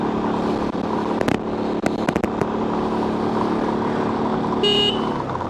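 Motorcycle engine running at a steady speed under way, with a few sharp clicks and a short high beep about five seconds in.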